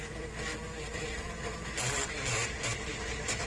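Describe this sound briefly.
Cordless Dremel Micro rotary tool running at a steady whine, growing louder and rougher in spells as the bit works on a fence charger's terminal post.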